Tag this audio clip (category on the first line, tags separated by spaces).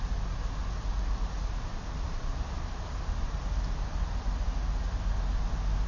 Soundscapes > Nature
phenological-recording nature alice-holt-forest raspberry-pi field-recording soundscape natural-soundscape meadow